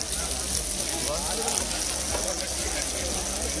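Voices talking over a steady low hum; the hum drops away near the end.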